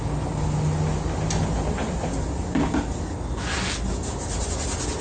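Handling noise from the camera being moved and set down: two sharp knocks close together about three seconds in, then a short rustle, over a low steady hum.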